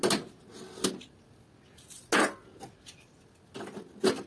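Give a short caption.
Plastic DIN-rail terminal blocks being snapped onto and slid along metal DIN rails by hand: irregular sharp plastic clicks and short scrapes, spread through the whole stretch.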